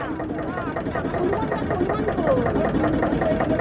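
Boat engine running steadily as the boat moves along the river, with people's voices talking over it.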